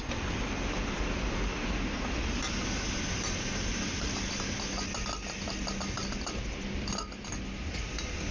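Fuel additive pouring from an upended aluminium bottle into a car's fuel filler neck. A run of quick clinks and ticks comes from about four and a half to seven and a half seconds in, over a steady background hum.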